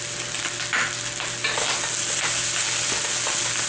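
Rice frying in a wok with a steady high sizzle, while a spatula is stirred through it, giving scattered short scrapes from about a second in.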